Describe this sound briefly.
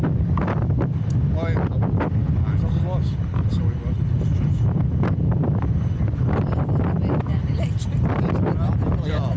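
Steady low wind buffeting on the microphone, with faint voices in the background.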